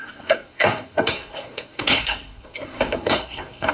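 About a dozen sharp, irregular clicks and light knocks as hands handle cables and parts inside a metal computer case.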